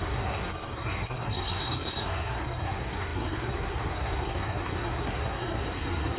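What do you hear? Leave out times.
Steady rush of a small aviary stream, with birds giving a few brief high chirps.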